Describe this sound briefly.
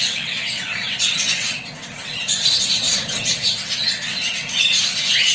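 Budgerigar chattering in a steady, dense run of short, high, scratchy calls.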